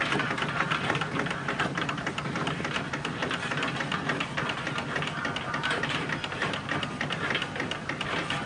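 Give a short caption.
Kerosene-fired hot-air (Stirling) engine running a fan: a faint, fast, even clicking clatter from its crank and linkages, with a low steady hum underneath.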